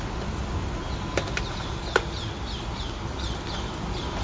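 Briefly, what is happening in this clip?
Steady rain and wind noise with a few sharp taps and crinkles from a shiny nylon puffer jacket.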